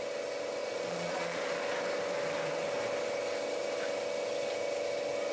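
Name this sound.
compressed air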